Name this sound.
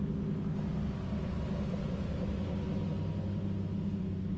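car engine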